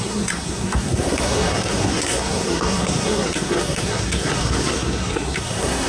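Mouth sounds of a person eating grilled pork belly by hand: chewing and lip-smacking, heard as a string of irregular sharp clicks, about one or two a second, over a low steady rumble.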